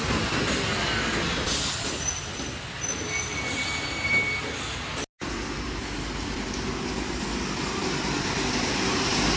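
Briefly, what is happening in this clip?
City buses' diesel engines running in street traffic as they approach, pull away and pass close.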